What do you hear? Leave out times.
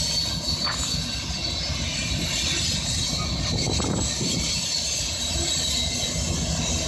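Freight train of covered hopper cars rolling past, steel wheels squealing on curved track with some clickety-clack.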